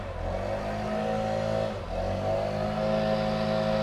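Petrol leaf blower's small engine running at a steady high speed. It dips briefly about halfway, picks up again and stops abruptly.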